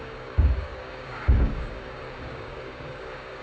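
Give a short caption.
Hands and feet slapping onto plastic climbing holds on a steep wooden bouldering board: a series of about six short, dull knocks at irregular intervals as the climber moves between holds.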